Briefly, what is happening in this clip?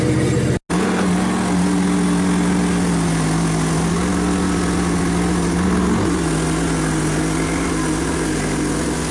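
Husqvarna gas chainsaw ripping lengthwise through a log, running steadily under load.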